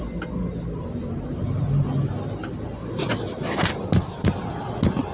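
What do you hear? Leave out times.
A low outdoor rumble with a series of sharp, short pops or knocks.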